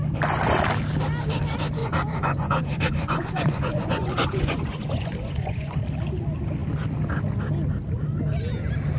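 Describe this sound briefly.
A dog whining in short, wavering cries over splashing and sloshing water as a pit bull dives with its head under the lake surface.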